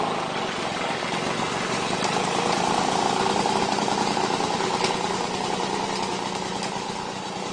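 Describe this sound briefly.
Lawn-Boy 5247 push mower's two-stroke engine running under load while cutting grass, growing louder and fainter as the mower moves away and comes back, its note wavering at times. The muffler is clogged with carbon.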